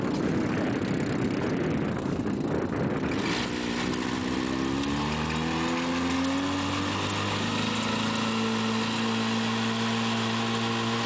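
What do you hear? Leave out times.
Vintage Evinrude Fleetwin 7.5 hp twin-cylinder two-stroke outboard running.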